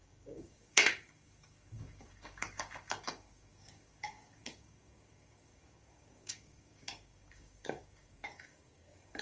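Scattered sharp taps and clicks of a metal spoon against a glazed ceramic bowl as chopped herbs and a raw egg are mixed: one louder clack about half a second in, a quick run of taps around three to four seconds, then single taps every second or so.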